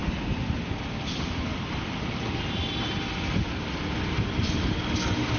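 A CC201 diesel-electric locomotive hauling carriages approaches. Its engine and wheels make a rumble that grows steadily louder, and a steady low engine hum comes in near the end.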